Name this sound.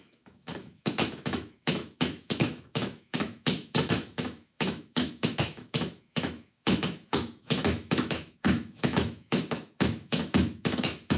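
tap shoes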